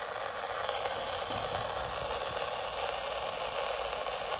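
Steady, even hiss, with a few faint clicks.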